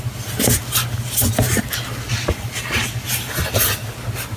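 Cardboard product box being handled and turned in the hands: fingers rubbing and scraping on the packaging, with two sharp taps or clicks about a second apart near the start.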